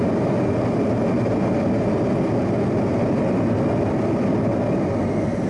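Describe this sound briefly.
Fokker 100's rear-mounted Rolls-Royce Tay turbofan engines heard from inside the cabin on landing.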